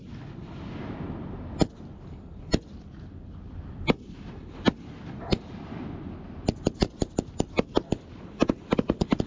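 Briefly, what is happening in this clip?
Fireworks going off.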